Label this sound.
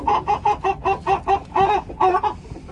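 chicken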